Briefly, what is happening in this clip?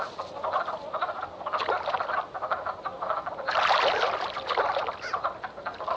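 Dense, continuous chorus of male wood frogs calling at a spawning pool, the calls that decide the competition for females.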